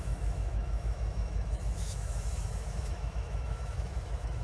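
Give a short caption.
BNSF freight train rolling past, its diesel locomotive and freight cars making a steady, heavy low rumble. Thin high wheel squeal runs through it, with a few brief sharp clanks.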